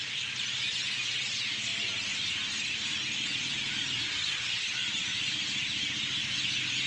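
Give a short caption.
A dense, unbroken chorus of many birds chirping at once, high-pitched and steady.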